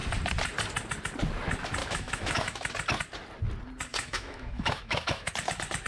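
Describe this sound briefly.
A player running with airsoft gear: footsteps and a steady clatter of knocks and rattles from equipment and gun.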